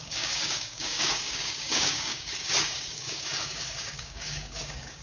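A plastic bag crinkling and rustling in repeated swells as raw meat inside it is handled and lifted with plastic-gloved hands.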